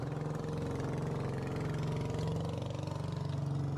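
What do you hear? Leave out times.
An engine running loud and close at a steady speed, its pitch holding almost constant.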